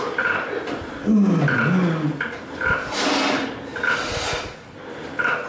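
A man straining through leg-extension reps: a groan that falls in pitch about a second in, then forceful, hissing exhales.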